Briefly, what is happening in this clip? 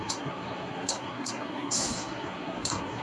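Scattered sharp clicks of a computer mouse and keyboard, about eight separate clicks at uneven intervals, over a faint steady hiss.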